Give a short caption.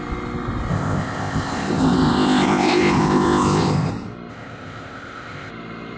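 Small ATV engine at high revs as the quad speeds toward and past. The first run builds to a peak and breaks off suddenly.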